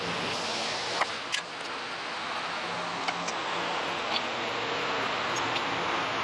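Broom sweeping sawdust and wood chips across a concrete shop floor. Two sharp clacks, a third of a second apart, come about a second in, with a few lighter ticks later.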